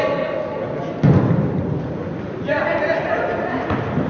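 A football kicked with a single dull thud about a second in, ringing in a large indoor hall, with players' and coaches' voices calling before and after it.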